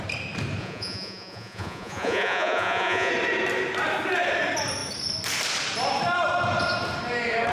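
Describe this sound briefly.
A basketball game in a gym: the ball bouncing on the floor, short high sneaker squeaks and players calling out.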